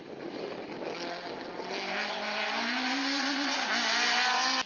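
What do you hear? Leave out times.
Two Renault Clio rally cars driving past one after the other at full throttle, their four-cylinder engines revving up and dropping back with each gear change.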